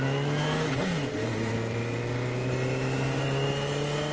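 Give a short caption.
Sport bike engine heard from on board: it slows through downshifts, runs low for a while.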